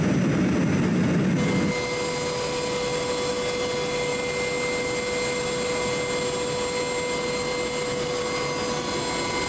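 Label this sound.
helicopter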